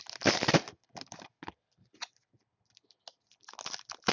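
A trading-card pack wrapper crinkling and tearing as it is opened. Two loud bursts come about four seconds apart, with scattered crackles between.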